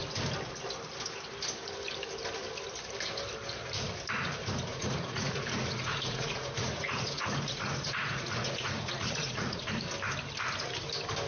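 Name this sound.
kitchen sink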